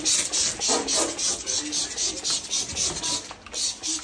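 Liquid cleaner squirted from a squeeze bottle onto a stainless steel sink in quick repeated spurts, about four or five a second, tailing off just before the end.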